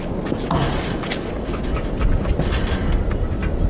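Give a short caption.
A wooden gate being set onto its leg-bolt hinge pins: light knocks and clicks of wood and metal.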